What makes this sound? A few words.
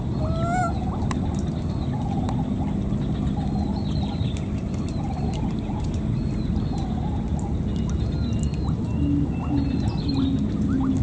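monkey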